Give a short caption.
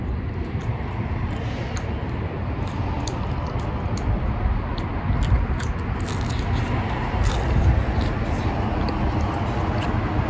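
A person chewing and eating pizza fast, close to the microphone, over a steady low background rumble.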